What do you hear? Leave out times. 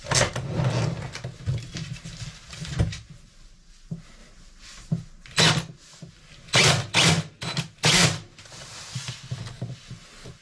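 Cordless drill driving a RIDGID K9-204 FlexShaft drain-cleaning machine in short start-stop bursts as its cable is worked through a blocked drain, with scattered knocks and rattles.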